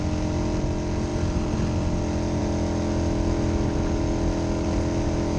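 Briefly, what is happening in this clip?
Engine of a 1978 Honda CG 125, a single-cylinder four-stroke, running under way.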